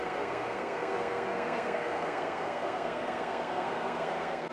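Steady mechanical hum and hiss of machinery running in a machine shop, with a faint constant drone.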